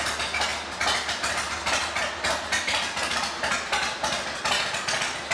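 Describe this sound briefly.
2000 Harley-Davidson Softail Standard's Twin Cam 88B V-twin idling through aftermarket Vance & Hines exhaust pipes, loud and pulsing.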